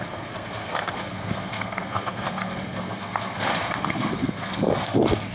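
Old pickup truck crawling up a slope of loose rock: stones crunching and clacking under the tyres, with the engine running faintly beneath and two louder thuds near the end.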